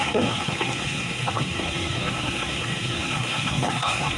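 Steady low sizzle of rice frying in an aluminium pot, stirred with a metal spatula that scrapes and ticks. It knocks sharply against the pot once about half a second in and again near the end.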